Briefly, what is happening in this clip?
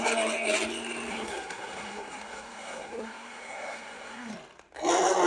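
Black+Decker personal sports blender's motor running as it blends apple, pomegranate and ice cubes with added water.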